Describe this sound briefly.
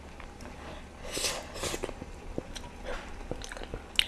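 Close-miked chewing and biting of food, coming in a few short clusters of wet, crunchy clicks.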